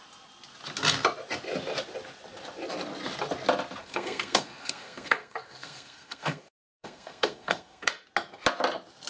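Irregular rustling, scraping and light clicks of hands feeding wires through the rubber grommet at a car's tailgate hinge and moving the plastic trim panel.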